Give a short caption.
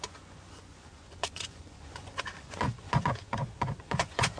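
Plastic dashboard trim frame around a car head unit being pressed and worked into place by hand: scattered clicks, knocks and rattles, coming in quick clusters. The frame is not seating properly.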